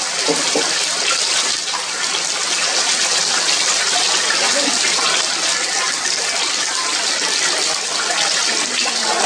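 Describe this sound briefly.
Heavy rain pouring steadily onto tree foliage: a dense, even hiss of falling water.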